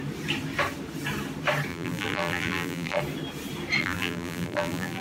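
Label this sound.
whiteboard eraser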